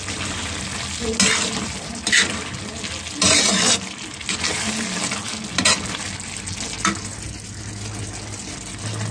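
Metal spatula stirring and scraping diced pumpkin in a metal kadhai, with about six sharp scrapes and knocks against the pan at irregular intervals, over the soft frying of the pumpkin cooking in sugar without water.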